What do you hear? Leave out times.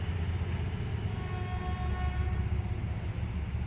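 Diesel-electric locomotive (SRT Hitachi No. 4505) running under load with a steady low drone as it hauls a rake of passenger coaches slowly past.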